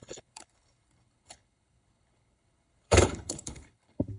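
Steel hand tools clinking against a rusty steel trap pan: a few faint clicks, then a louder rattling clatter about two and a half seconds in and a short knock near the end, as vice grips and needle-nose pliers are handled to bend the pan's ear.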